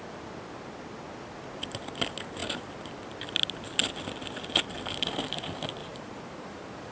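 Mating pair of karakane hanakamikiri longhorn beetles (Gaurotes doris) giving a run of irregular scratchy clicks and short high rasps, close-miked, from about one and a half seconds in until about five and a half seconds in, over a steady faint hiss.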